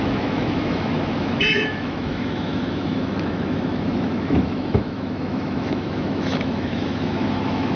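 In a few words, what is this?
fuel pump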